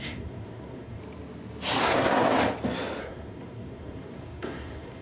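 A man sighs once, a loud breath out lasting about a second, starting about one and a half seconds in.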